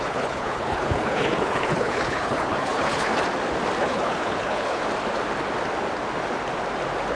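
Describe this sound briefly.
Steady rush of shallow river water running fast over a rocky riffle.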